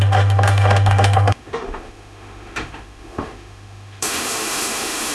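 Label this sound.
spoon and shower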